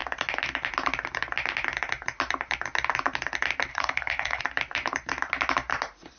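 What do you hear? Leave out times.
Fast, continuous typing on an MCHOSE GX87 aluminium tenkeyless mechanical keyboard fitted with 80Retros x HMX Game 1989 switches.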